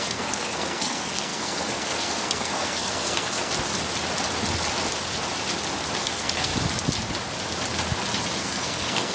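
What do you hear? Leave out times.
Steady rain falling and pattering on pavement and parked cars.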